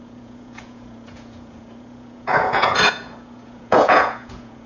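A utensil clattering and scraping against a slow cooker's crock as a cooked whole chicken is pulled apart, in two bursts: one about two and a half seconds in and a louder one about a second later. A low steady hum runs underneath.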